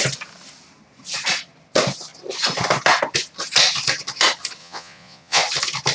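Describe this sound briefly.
Hands tearing open a 2012-13 Panini Draft Prospects hockey card box and its plastic wrap: rapid crackling, crinkling and tearing in irregular bursts.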